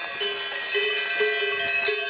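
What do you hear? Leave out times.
Many cowbells ringing at once from a grazing herd of cows, their clanking tones overlapping unevenly.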